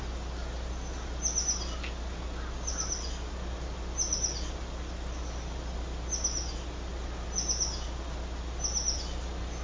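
A small bird chirping, each call a short high trill of three or four quick notes, repeated about seven times at uneven intervals of one to two seconds, over a steady low hum.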